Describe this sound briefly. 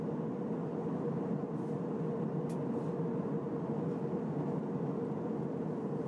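Airliner cabin noise in flight: a steady rushing drone of engines and airflow, with a constant hum running through it.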